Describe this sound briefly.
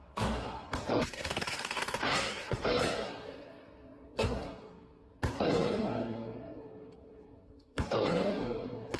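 PPSh-41 submachine gun firing, each shot ringing on in the echo of an indoor range.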